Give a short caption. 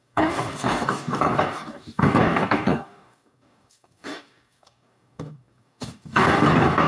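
Bursts of rubbing, wiping and knocking from cleaning a microwave's glass turntable plate by hand with a cloth.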